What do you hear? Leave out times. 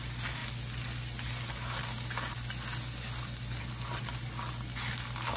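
Frozen corn kernels and sliced jalapeños sizzling in hot olive oil in a skillet, stirred with a wooden spoon that scrapes the pan now and then.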